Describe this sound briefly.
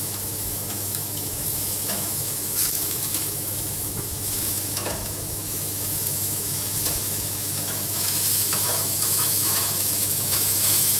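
Swordfish steaks sizzling on a hot gas barbecue grill: a steady hiss with scattered small crackles over a low steady hum.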